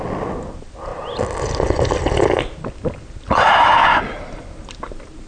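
A man slurping soup broth from a spoon: soft sipping noise, then one louder slurp about three and a half seconds in.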